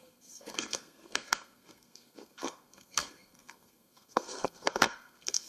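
A plastic slime tub being handled and its lid taken off, then the glittery slime lifted out: a string of sharp plastic clicks and crackles with short quiet gaps, loudest in a quick cluster about four seconds in.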